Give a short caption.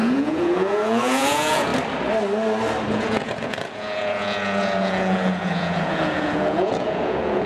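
Lamborghini Aventador V12 accelerating hard and revving.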